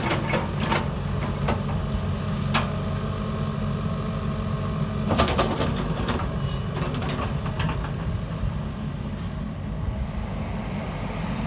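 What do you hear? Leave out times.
JCB 220LC Xtra crawler excavator's diesel engine running steadily while the boom and bucket are worked hydraulically.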